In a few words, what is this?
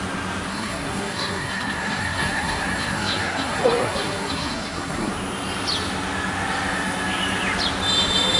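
birds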